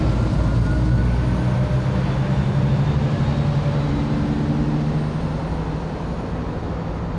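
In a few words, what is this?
train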